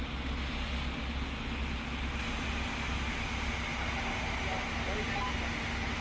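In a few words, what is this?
sledgehammer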